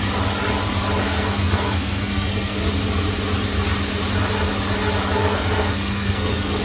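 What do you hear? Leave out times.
Shoe-repair finishing machine running steadily, its sanding drum roughening a leather sole to take off the original paint ready for contact adhesive; a constant motor hum under an even hiss of abrasive on leather.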